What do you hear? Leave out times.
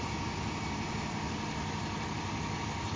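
Aerial ladder fire truck's diesel engine running steadily at raised revs while the truck flows a master stream, with a steady high whine over the engine drone.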